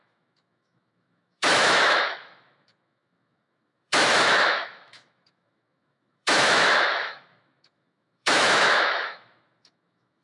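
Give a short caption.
A Beretta 21A Bobcat .22 LR pocket pistol firing sharp shots that echo briefly in an indoor range.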